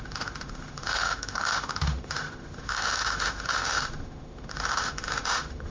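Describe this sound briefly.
GAN Megaminx being turned rapidly during a speedsolve: fast runs of plastic clicking and clacking as the faces turn, in bursts separated by brief pauses.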